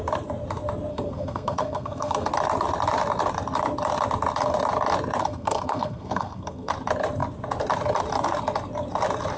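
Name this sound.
rain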